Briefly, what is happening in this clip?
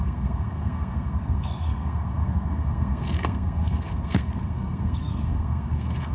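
A steady low rumble with a few short, high bird chirps, and two sharp clicks.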